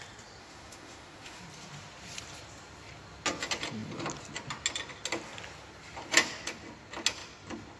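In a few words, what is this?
wrench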